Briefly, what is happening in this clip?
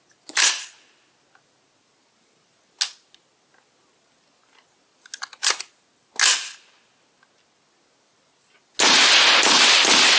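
Suppressed semi-automatic rifle firing.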